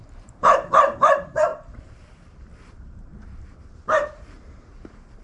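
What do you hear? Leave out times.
A dog barking.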